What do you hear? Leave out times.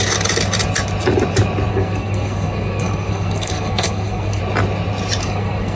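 A small hand-held blade cutting through a thin wooden staircase embellishment, giving faint, irregular clicks and short scrapes as it bites into the wood.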